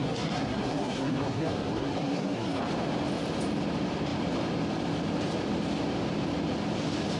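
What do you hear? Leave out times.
KiHa 110 series diesel railcar running, heard from inside the passenger cabin: a steady engine drone with wheels rolling on the rails and scattered clicks.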